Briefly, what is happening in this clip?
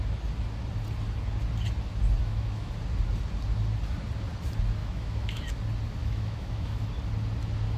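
Steady low rumble of distant road traffic, with a few faint camera shutter clicks scattered through.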